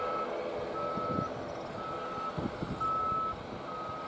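Reversing alarm on a construction vehicle beeping steadily, one high beep about every second, over a steady engine drone.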